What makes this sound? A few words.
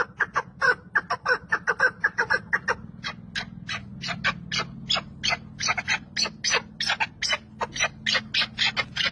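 partridge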